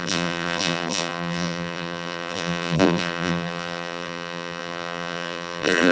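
A CD being loaded into the PC's HP CD-Writer Plus 7500 optical drive: three light clicks in the first second or so, then a single knock about three seconds in, over the steady hum of the running computer. A sudden loud sound comes right at the end.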